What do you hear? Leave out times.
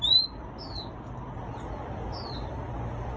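Caged oriental magpie-robin singing.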